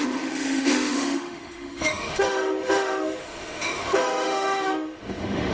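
Steam locomotive whistle sounding a steady chord over a strong rush of steam for about two seconds, then a diesel locomotive air horn giving two short blasts and a longer one, followed by the rumble of a passing train.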